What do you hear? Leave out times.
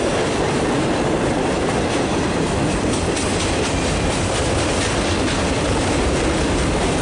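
Freight cars of a mixed freight train rolling past close by: a steady, loud rumble and clatter of steel wheels on the rail.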